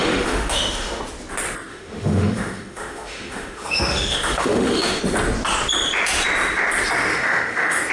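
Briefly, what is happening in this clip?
Table tennis rally: the ball clicking in quick succession off the bats and the table, each hit with a short high ping.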